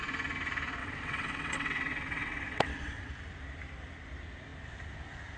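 A single sharp click about three seconds in: the relay on the ESP8266-controlled relay board switching off the test bulb. Under it is faint steady background chatter, fading after the click.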